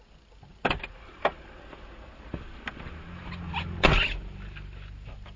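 Dashcam recording from inside a car's cabin: steady engine and road hum, two sharp clicks about a second in, then a rising rumble and a loud bang a little after four seconds in.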